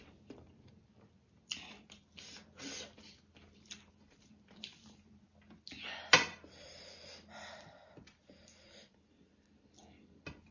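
Close-up eating sounds: chewing and wet mouth sounds, with fingers mixing rice and curry on a steel plate, making many small irregular clicks and squishes. A single sharp click about six seconds in is the loudest sound.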